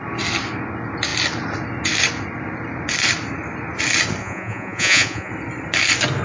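Electric arc welding in short bursts, about once a second: each burst a brief crackling sizzle as the welder tacks steel body framing, over a steady low hum.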